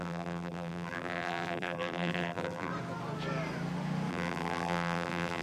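A man speaking close to the microphone, with a steady low engine hum underneath that grows louder about three and a half seconds in.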